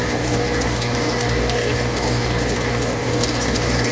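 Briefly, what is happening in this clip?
Water pouring and splashing steadily into a reef aquarium sump, over a steady low hum.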